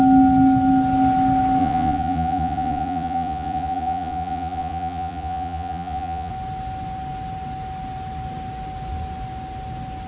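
A singing bowl struck once with a wooden mallet, ringing on. Its low tone fades within about five seconds, and a higher, clear tone lingers faintly throughout. The strike marks the start of a time of silent prayer.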